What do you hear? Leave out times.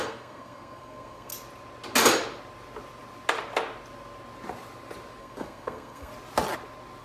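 Metal tools and transmission parts being handled on a workbench: a series of separate sharp clicks and knocks.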